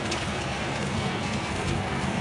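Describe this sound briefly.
Puff snack production line running: a steady low machine hum with a fine patter of small clicks from puffed snacks on a moving stainless steel wire-mesh conveyor belt.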